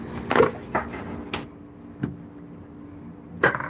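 Plastic blender jar being handled and lifted off its base: a sharp click about half a second in, then a few lighter knocks and clicks, over a faint steady hum.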